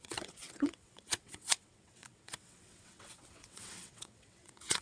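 Sticker paper being handled: a quick run of sharp crinkles and snaps in the first couple of seconds, then softer rustling as a sticker is laid on the planner page, and one more crisp snap near the end.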